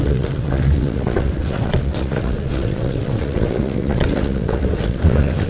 Sound effects > Human sounds and actions
Quiet street steps
Man walks in quiet small street in the beguinage of Tongeren, Belgium. Birds. Children.
steps, street, beguinage